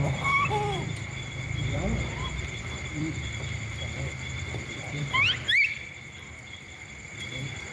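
Steady, high, continuous chirring of night insects over a low hum. About five and a half seconds in, a quick run of high rising squeaks is the loudest sound.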